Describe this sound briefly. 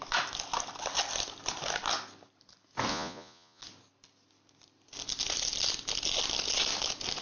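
Foil-wrapped trading card packs being crinkled and torn open by hand: several bursts of crackling with short pauses between them.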